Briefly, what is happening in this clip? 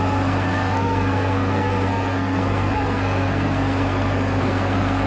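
Tractor diesel engine running loud and steady at constant revs, pulling a loaded trailer up out of a trench.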